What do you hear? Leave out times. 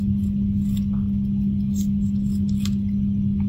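African grey parrot biting and chewing apple with its beak: many small, irregular crisp crunching clicks. A steady low hum runs underneath throughout and is the loudest sound.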